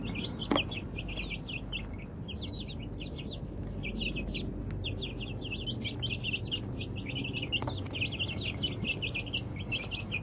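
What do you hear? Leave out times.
Silkie chicks peeping continuously in rapid, short, high chirps while they feed.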